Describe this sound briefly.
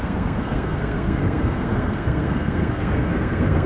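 Continuous rumble and road noise of a moving vehicle in city traffic, heard from on board and rising and falling in level.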